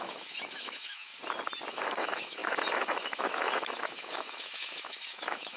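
Dry brush rustling and crackling as African elephants browse in the bushes, with one sharp crack about three seconds in. A thin, steady high tone runs underneath.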